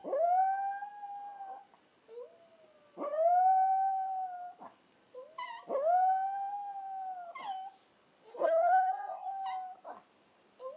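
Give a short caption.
A Chihuahua howling.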